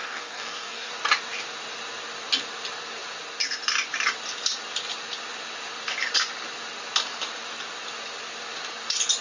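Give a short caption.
Glass food-storage containers, bowls and kitchenware being handled and set down on a stone countertop.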